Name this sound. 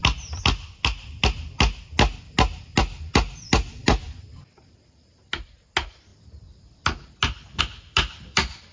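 hammer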